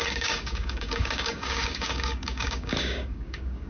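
Small plastic LEGO bricks clicking and rattling as pieces are picked from a pile and pressed together: a quick run of light clicks, busiest in the first three seconds and sparser after.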